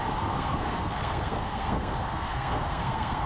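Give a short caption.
Steady wind noise buffeting the microphone of a camera on a road bike riding at about 24–25 mph, over the hum of road tyres on asphalt.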